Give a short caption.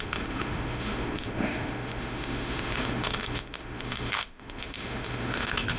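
An adhesive label and plastic wrap being peeled by hand off a UPS battery pack: irregular crackling, tearing and crinkling with small clicks throughout.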